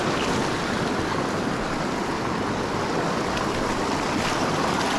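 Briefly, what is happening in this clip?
Small mountain stream running fast, a steady rushing of water.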